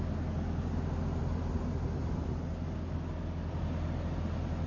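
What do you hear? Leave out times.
Steady low engine hum under an even hiss of compressed air as a semi-truck tire is aired up through a dial inflator gauge on its valve.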